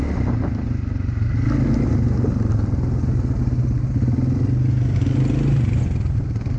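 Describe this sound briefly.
Motorbike engine running steadily as it rides, its note rising and falling with the throttle.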